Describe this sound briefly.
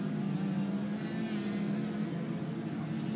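Several small 50 cc two-stroke moped engines running together, their pitches overlapping and wavering up and down.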